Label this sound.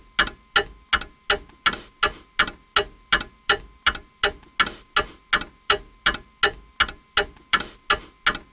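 clock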